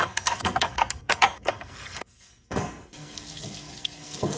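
Eggs clicking one after another as they are set into a plastic egg tray. After a short pause, a kitchen tap runs into a sink from about three seconds in.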